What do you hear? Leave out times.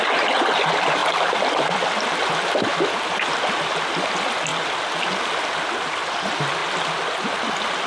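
A river flowing steadily.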